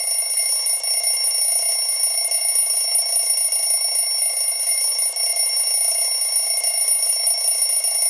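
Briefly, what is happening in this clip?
Countdown timer's finishing alarm going off as the timer runs out at zero. It starts suddenly and rings without a break, several steady high tones over a lower fluttering one.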